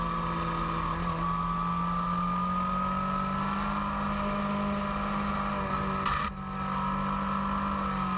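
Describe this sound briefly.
Yamaha FJR1300's inline-four engine pulling at speed on a track, its pitch swelling and easing with the throttle over a steady rush of wind.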